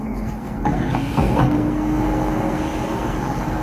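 Colour office photocopier starting a copy run, its scanning and feed mechanisms running faintly. A steady low hum comes in after about a second and a half, with a few light clicks.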